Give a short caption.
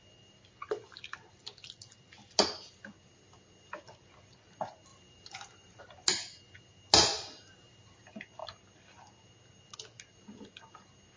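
Metal spoon stirring a thin, watery rava dosa batter in a glass bowl: irregular clinks of the spoon against the glass among soft wet sloshing.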